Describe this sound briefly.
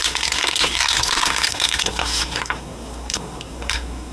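Brown paper crinkling loudly as it is folded and wrapped tightly around a sandwich by hand.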